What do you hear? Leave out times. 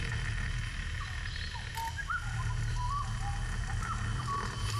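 Small birds chirping, short scattered calls over a steady low rumble.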